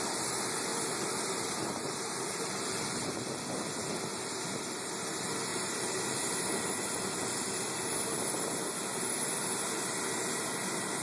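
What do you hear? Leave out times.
Jet aircraft engines running on an airport ramp.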